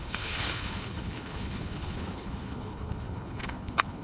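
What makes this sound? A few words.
rustling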